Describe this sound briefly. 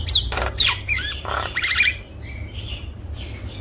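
Javan myna (jalak kebo) singing in full voice.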